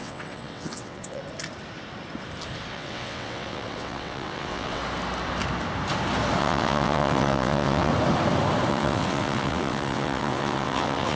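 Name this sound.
road traffic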